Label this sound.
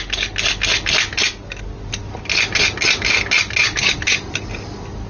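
knife scraping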